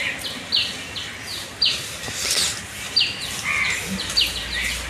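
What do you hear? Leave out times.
Small birds chirping.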